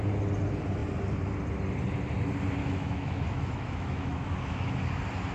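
Steady outdoor background noise with a low engine-like hum that drifts slightly in pitch, like a vehicle or traffic running nearby.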